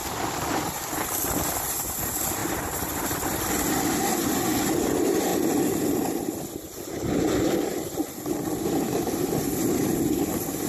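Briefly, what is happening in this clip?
Skis running over snow with wind rushing across the microphone.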